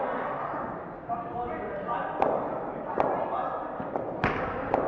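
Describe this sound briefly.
Voices of children and spectators chattering, echoing in a large indoor hall, with about five sharp knocks of a cricket ball against bat and floor.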